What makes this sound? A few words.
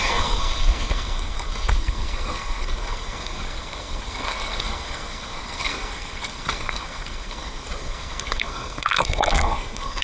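water splashing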